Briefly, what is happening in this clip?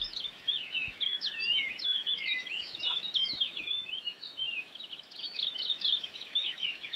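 A dense chorus of many small birds chirping and twittering rapidly without pause.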